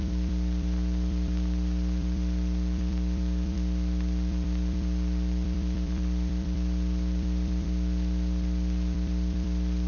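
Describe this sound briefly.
Steady electrical mains hum with several overtones and a faint hiss underneath.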